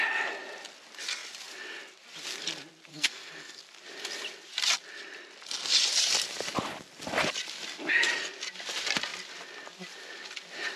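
Footsteps tramping through wet ground and brush, with irregular rustling and a couple of sharp cracks.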